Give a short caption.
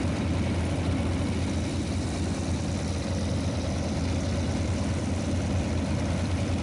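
Several piston aircraft engines idling together while warming up, among them the radial engines of Yakovlev trainers, with propellers turning: a steady, even drone that holds level throughout.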